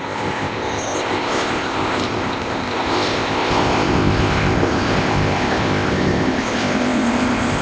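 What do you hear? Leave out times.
Loud, dense noise of city traffic with a low rumble of heavy vehicles.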